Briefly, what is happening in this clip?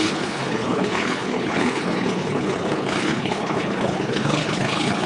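Predator 212 single-cylinder four-stroke engine with a Mikuni carburetor, running on alcohol, being pull-started: several rope pulls.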